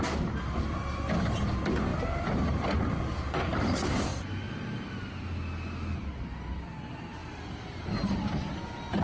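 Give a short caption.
Peterbilt front-loader garbage truck with a McNeilus body running while its automated arm lifts and dumps a wheeled trash cart into the carry-can: engine hum with repeated metal clanks and bangs and sharp air hisses.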